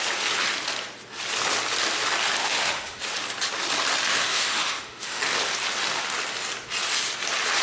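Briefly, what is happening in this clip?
Large sheet of brown kraft paper crumpled and twisted by hand: aggressive crinkling in continuous surges of crisp crackles, with a few brief lulls.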